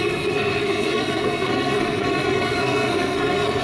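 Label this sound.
steam whistle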